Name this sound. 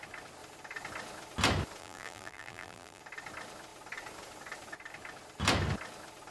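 car door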